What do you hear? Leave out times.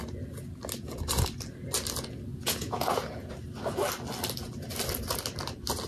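Small clear plastic bag holding press-on nails crinkling and rustling as it is handled, a faint run of irregular crackles.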